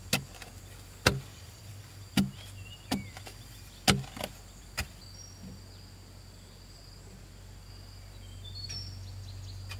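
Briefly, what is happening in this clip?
Soil being tamped down by hand with a wooden pole.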